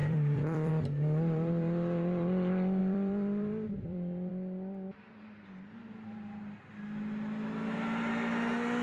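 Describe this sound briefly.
Rally cars at full stage pace, one after another, engines revving hard. The pitch climbs and drops as the drivers change gear, falling sharply where they lift off for corners.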